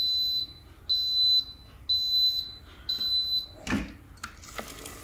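Instant Pot Duo Evo Plus pressure cooker beeping four times, a high steady half-second beep about once a second, while its display reads "Lid" as the lid is turned open. Then a clunk and a short scrape as the lid is lifted off.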